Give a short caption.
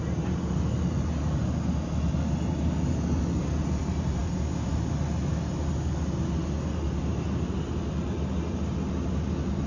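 Steady in-flight drone of a Boeing 737-900ER, engine and airflow noise, heard inside the rear lavatory.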